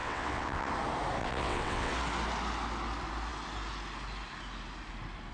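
Road traffic: a car driving past on the street alongside, its tyre and engine noise swelling about one and a half seconds in and then fading away.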